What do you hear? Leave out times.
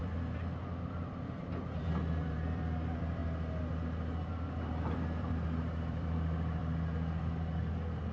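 Komatsu PC200 long-arm excavator's six-cylinder diesel engine running steadily while the boom swings and the bucket digs in the water.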